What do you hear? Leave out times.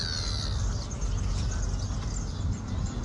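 Birds calling in the open.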